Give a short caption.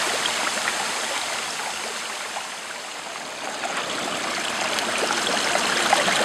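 Shallow creek water running and trickling under and around thin shelf ice, a steady babble.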